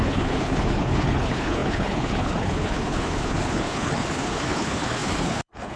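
Steady rush of falling water, an even noise with no rhythm. It cuts out abruptly for a moment near the end, then comes back a little quieter.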